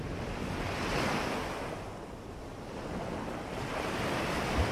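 Ocean waves breaking and washing in, with wind over them. The surf swells about a second in, eases off, then builds again toward the end.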